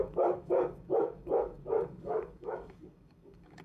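A pet dog barking in the background, a rapid run of about eight barks that fades and stops about three seconds in. The dog is going off at someone arriving, which the owner takes for the postman.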